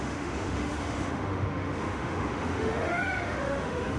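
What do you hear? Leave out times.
Steady hum of city traffic.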